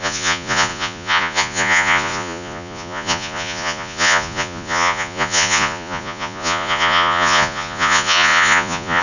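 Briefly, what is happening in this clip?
Fingers handling a 1:18 scale Ford GT90 model car: faint irregular clicks, taps and short scrapes of its plastic body parts as the rear engine cover is worked open.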